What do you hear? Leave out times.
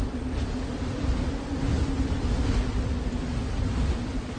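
Steady snowstorm wind, a deep constant rumble with a faint low howling tone over it.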